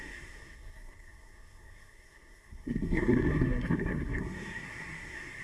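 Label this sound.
scuba bubbles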